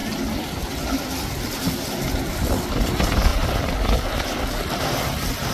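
Motorboat engine running on the water, a steady low rumble, with wind buffeting the microphone.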